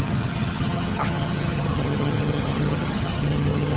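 Unimog 404's petrol straight-six engine running steadily as the truck drives slowly, heard from the open, cab-less driver's seat.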